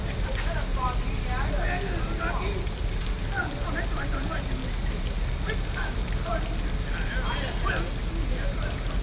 Sitting next to the fountain, Many elderly people in the park
Banqiao District, New Taipei City, Taiwan, 29 July 2015, ~17:00